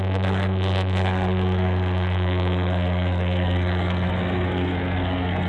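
Turboprop aircraft engine and propeller drone heard from inside the cabin in flight: a loud, steady low hum at an even pitch.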